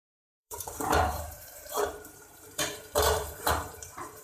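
A metal ladle and the stainless steel lid knocking and clinking against a steel cooking pot, about six knocks roughly a second apart, starting about a second in.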